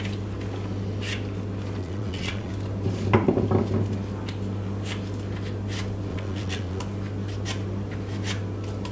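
Y-shaped vegetable peeler shaving thin slices off a peeled fresh ginger root: short, irregular scraping strokes, with light taps on a wooden cutting board and a busier patch about three and a half seconds in.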